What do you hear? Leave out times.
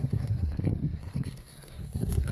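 Long-distance (Nordic) skates on clear lake ice: the blades' scraping hiss over a heavy, uneven low rumble as the skaters stride and glide along.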